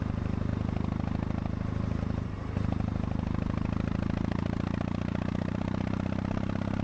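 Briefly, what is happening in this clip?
Kawasaki W800's air-cooled parallel-twin engine running steadily as the motorcycle cruises on the road, with road and wind noise.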